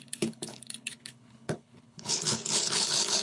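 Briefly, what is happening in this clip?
Parts of a metal hand-press sev maker being handled and fitted together: a string of separate small metal clicks and taps.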